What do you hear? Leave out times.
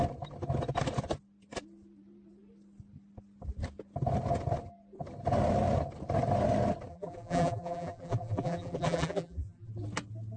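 Sewing machine running steadily with a low hum and a fast rattle of stitching as lace is fed under the needle.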